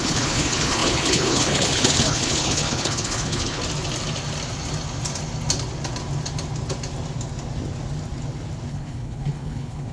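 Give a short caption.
Aristo-Craft G-scale 0-4-0T model steam locomotive and passenger cars running on brass track.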